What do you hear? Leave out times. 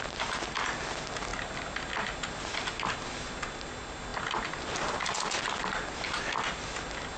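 Typing on a computer keyboard.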